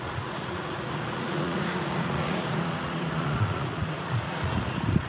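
Steady rumble of road traffic in the background, with a few faint clicks as a screwdriver loosens the screws of a plastic extension board.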